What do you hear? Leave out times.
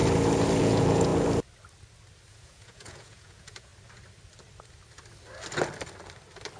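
A boat engine runs steadily at constant revs.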